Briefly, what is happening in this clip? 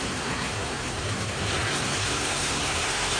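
Wooden spatula stirring chicken and moong dal being sautéed in spiced oil in an aluminium pot, with repeated light clicks and scrapes against the pot and a couple of louder knocks.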